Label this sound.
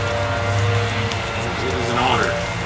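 engine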